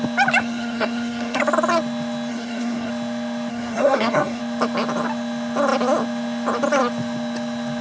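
A steady electrical hum, with about six short squeaky chirps that bend up and down in pitch.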